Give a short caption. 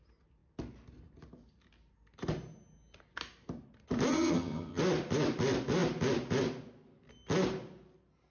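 Cordless 21 V drill, fitted with a new trigger switch and battery BMS, running in a series of trigger bursts.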